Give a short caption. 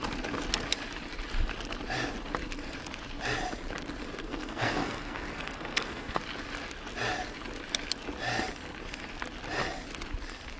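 Mountain bike rolling over a rocky dirt trail: a steady crunch of tyres on gravel mixed with wind on the microphone, with sharp knocks and rattles from the bike as it hits stones.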